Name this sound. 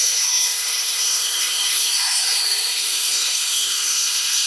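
vacuum motor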